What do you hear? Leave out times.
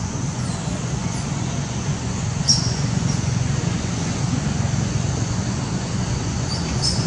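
Steady outdoor background noise: a low rumble under a thin high hiss, with a few short high chirps.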